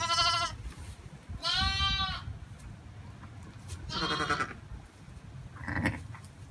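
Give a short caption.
Newborn lambs bleating.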